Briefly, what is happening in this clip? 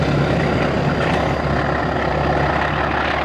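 Diesel locomotive engines running steadily as passenger trains pass.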